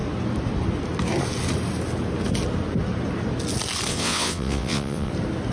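A beehive being opened: two spells of crunching, crackling scrapes, one about half a second in and a longer one around three and a half seconds in, with a couple of sharp knocks between them.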